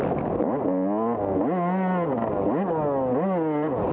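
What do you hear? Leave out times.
Motocross bike's engine heard from on board as it is ridden hard, its pitch climbing and dropping over and over as the throttle is opened and shut and the gears change, with steadier held stretches in between.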